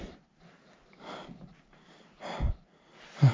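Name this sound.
breathing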